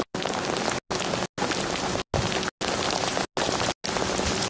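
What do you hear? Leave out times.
Steady rain pattering on the camera and the wet pavement, an even hiss.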